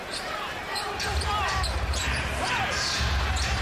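Basketball game court sound: a ball being dribbled on a hardwood floor and sneakers squeaking in short chirps, over arena crowd noise that swells about a second in.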